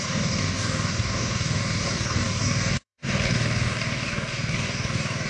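A small engine running steadily at an even speed, cut by a brief gap of silence about two and a half seconds in.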